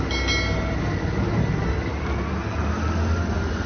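Caterpillar 992C wheel loader's diesel engine running under load as it tips a marble block into a dump truck: a loud, steady, deep rumble, with a brief high squeal about half a second in.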